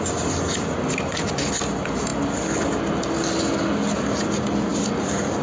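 Paper pages of a small handmade book being turned by hand: crisp rustling with scattered clicks, the sharpest about one and a half seconds in.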